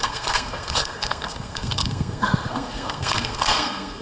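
Small plastic clicks and knocks from a red plastic toy viewer being handled, with a sharp click near the end, the loudest sound.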